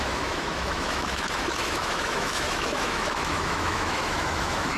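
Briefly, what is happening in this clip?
Steady rush of flowing creek water.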